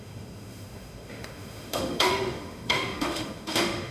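Metal kitchen tongs clinking against a frying pan: about half a dozen sharp clinks, each with a brief metallic ring, starting about one and a half seconds in.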